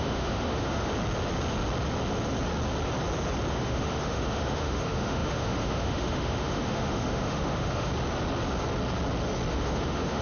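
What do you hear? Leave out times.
The twin Rolls-Royce Avon turbojets of an English Electric Lightning F.6 running on the ground: a loud, steady jet roar that neither rises nor falls.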